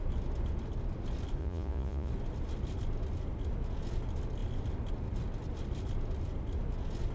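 Car running, heard from inside the cabin: a steady low rumble of engine and road noise with faint light rattles.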